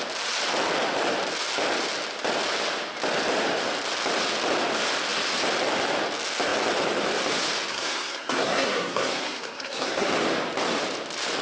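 Daytime fireworks: a dense, rapid run of firecracker bangs and crackling, going off almost continuously with a few brief lulls.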